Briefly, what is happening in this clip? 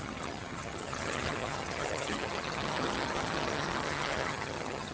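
Steady rushing of water and wind outdoors, an even noise with a low rumble underneath.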